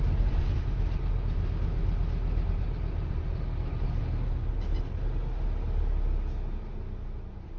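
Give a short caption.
Inside a Scania OmniCity single-deck bus.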